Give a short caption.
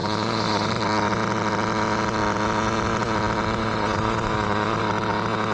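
Novarossi Mito 35 nitro two-stroke glow engine in a 1/8 GT RC car, running on its first start and not yet tuned.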